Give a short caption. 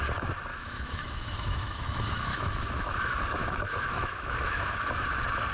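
KTM 350 EXC-F four-stroke single-cylinder enduro bike engine running on a rough trail, rising and easing off with the throttle and dropping away briefly a few times, with the bike knocking and rattling over bumps and wind on the microphone.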